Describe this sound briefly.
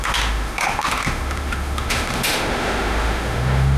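Large plastic Mega Bloks First Builders blocks clicking and knocking as they are picked from a pile and pressed together.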